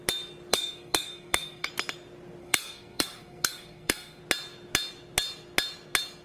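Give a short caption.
Blacksmith's cross-peen hammer striking a hot steel oak leaf on an anvil with its flat face.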